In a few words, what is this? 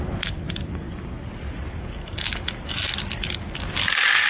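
kibble pouring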